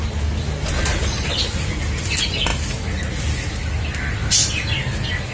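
Small birds chirping in short, scattered calls, the loudest about four and a half seconds in, over a steady low rumble.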